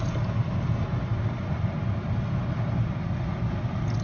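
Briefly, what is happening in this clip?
Reduced milk being poured from a bowl into a steel pot of cooked semolina halwa, over a steady low hum.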